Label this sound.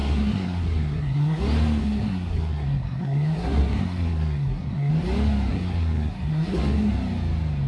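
car engine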